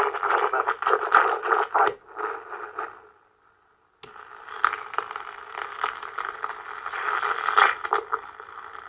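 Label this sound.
CB radio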